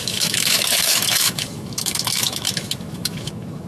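Paper sandwich wrapper crinkling and rustling as it is handled, dense for the first second and a half, then scattered crackles.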